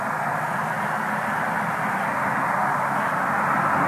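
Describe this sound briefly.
Steady outdoor background hush with no distinct sounds, slowly growing louder over the span.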